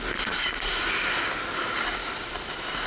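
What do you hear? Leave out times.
Snowboard sliding and scraping over firm, ridged snow, a steady hiss.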